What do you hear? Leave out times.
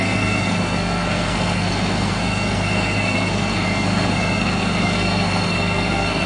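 1995 Mack CL713 truck's 12.0 L six-cylinder Mack diesel engine idling steadily, with a steady high whine over it.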